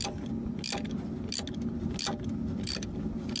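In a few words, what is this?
ratchet wrench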